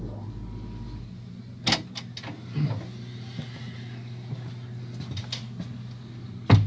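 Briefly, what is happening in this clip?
Steady low hum inside a train carriage, broken by several sharp clunks and knocks.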